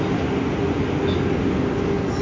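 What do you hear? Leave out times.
Indian Railways electric locomotive and its coaches passing beneath, a steady rumble of wheels running on the rails.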